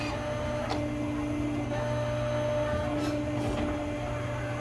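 Ride-on mini excavator's motor humming steadily, with a whine that cuts in and out as the digging arm is worked, and a single click about a second in.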